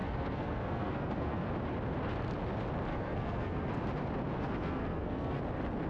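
Heavy wind buffeting the microphone during a fast bicycle descent: a loud, steady rush of noise, heaviest in the low end.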